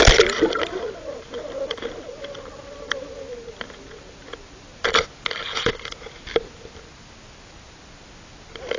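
Waterwolf underwater camera splashing into the water, then recording underwater: a wavering gurgle fades over the first few seconds, followed by a few sharp clicks and knocks about halfway through and again near the end.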